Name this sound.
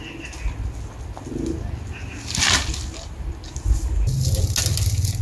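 twigs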